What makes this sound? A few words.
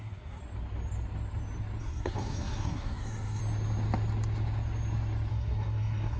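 garbage truck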